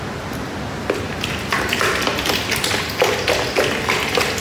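Water pouring from a plastic bottle into a glass fishbowl, starting about a second in: an uneven run of glugs and splashes as air gulps back into the bottle.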